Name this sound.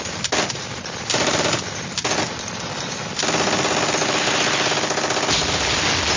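gunfire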